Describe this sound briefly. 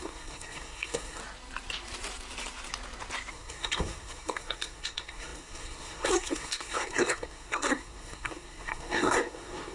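Eating sounds from marrow bones: a metal spoon scraping and clicking inside a bone section to dig out the marrow, with biting and chewing at the bone ends.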